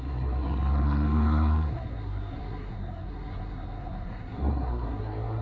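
Benelli TRK 502X parallel-twin motorcycle engine pulling up a steep climb: it revs up with rising pitch for about two seconds, falls back suddenly, runs steadily, and revs briefly again near the end.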